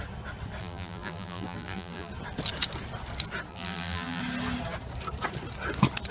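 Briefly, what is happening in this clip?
Great Pyrenees puppies playing: light panting and scuffling.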